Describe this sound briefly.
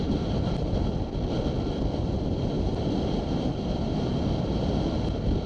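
Steady, loud rush of wind buffeting the microphone of a camera on a road bike descending at speed.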